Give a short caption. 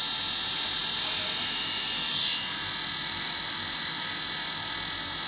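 Cereal-ring snack extrusion line running.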